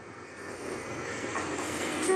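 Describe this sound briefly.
Pakistan Railways ZCU-20 diesel-electric locomotive 6407 coming past, its running noise growing louder.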